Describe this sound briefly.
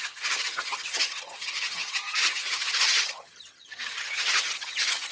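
A flock of chickens clucking and squawking as they crowd around grain at feeding time. Many short overlapping calls mix with brief noisy flurries.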